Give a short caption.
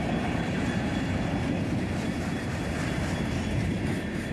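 Freight train of covered hopper cars rolling past at close range: a steady rumble of steel wheels on rail with clattering over the rail joints, and thin high-pitched tones held above it.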